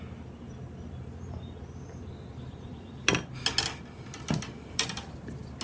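Several sharp clinks and clatters of metal hand tools being picked up off a wooden workbench and set against a plastic spincast reel, bunched together a little past the middle, over a low steady hum.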